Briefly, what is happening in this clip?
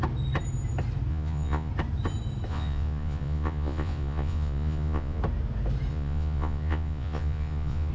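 Cleaver chopping meat on a cutting board: sharp knocks scattered throughout.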